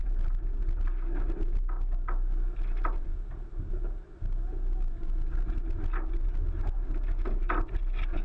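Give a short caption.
1999 Subaru Forester's flat-four engine running steadily as the car crawls up a rock climb, heard from inside the cabin, with frequent sharp knocks and clunks from the body and suspension as it works over the rock.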